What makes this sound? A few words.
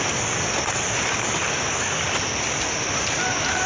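insects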